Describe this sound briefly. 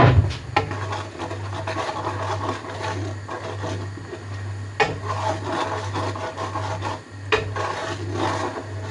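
A spatula scraping and stirring in a metal pan, with sharp knocks now and then.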